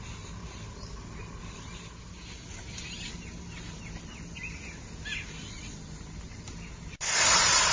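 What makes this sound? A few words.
frying food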